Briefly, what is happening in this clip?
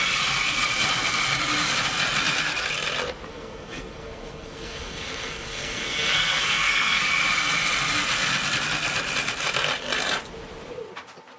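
Green (wet) butternut bowl blank on a wood lathe being cut with a gouge.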